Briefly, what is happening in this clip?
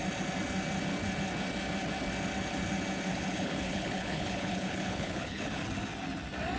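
Hand-held electric drum drain auger running, its motor whining steadily as the spinning cable works through a kitchen sink drain line clogged with grease.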